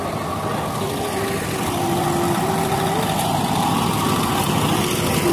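Road traffic noise: motor vehicle engines running.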